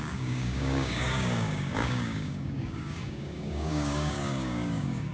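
Dirt bike engines revving hard as bikes ride past on the track, the engine pitch rising and falling twice, about half a second in and again about three and a half seconds in.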